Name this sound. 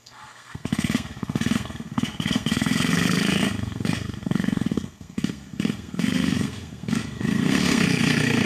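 motorcycle engine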